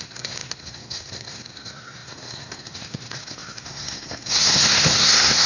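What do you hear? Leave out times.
Chopped carrot, green chilli and onion sizzling in a hot black frying pan while a metal spatula scrapes and stirs them.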